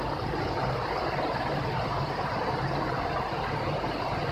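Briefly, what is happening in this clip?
Steady background noise: an even hiss with a low hum under it, unchanging throughout, with no distinct events.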